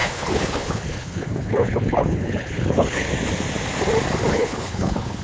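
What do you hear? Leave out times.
Slushy, partly frozen sea water washing in at the shore, with wind noise on the microphone. The sound swells and fades, and a wavering higher sound comes and goes over it.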